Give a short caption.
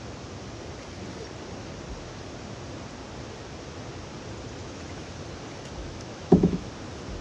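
Waterfall on a river.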